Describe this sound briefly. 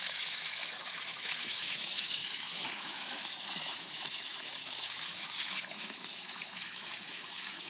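Jet of water from a garden hose splashing onto the water surface and a manatee's snout: a steady hissing splash.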